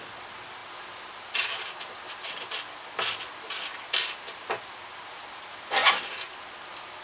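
Hands handling small screws and fridge-handle hardware on a tabletop: a string of short clicks and taps, with a louder brief scrape about five and a half seconds in. No drill is running.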